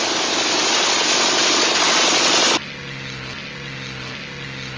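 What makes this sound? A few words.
jackhammer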